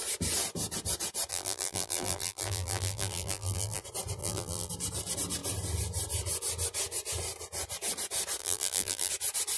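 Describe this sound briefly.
Fingers rubbing pastel on paper in quick back-and-forth strokes, blending the colour.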